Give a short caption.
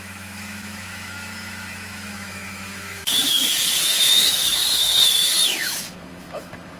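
Woodworking power tools in turn: a table saw ripping a hardwood board.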